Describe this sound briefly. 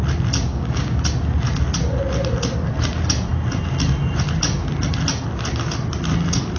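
Glass marbles clicking against each other and the glass tube of a 3D-printed marble Stirling engine as the tube rocks back and forth under a spirit-lamp flame: a steady run of small clicks.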